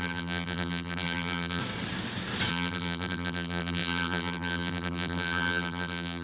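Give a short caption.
A train running on rails.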